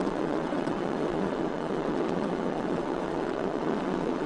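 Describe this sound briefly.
Steady road noise inside a moving car's cabin: engine and tyres running on wet pavement.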